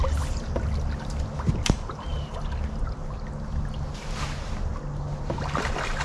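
Water lapping and trickling against a bass boat's hull, over a low steady hum, with a few sharp clicks, the loudest about one and a half seconds in.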